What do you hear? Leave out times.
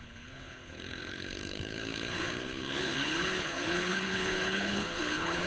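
125 cc two-stroke motocross bike engine racing, revving up and down through the gears with a rising and falling pitch, over wind rush on the microphone.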